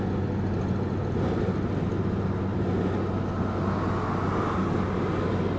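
Inside the cabin of a 1990 Mercedes-Benz 300D 2.5 cruising at highway speed: the five-cylinder diesel engine's steady drone blended with tyre and road noise.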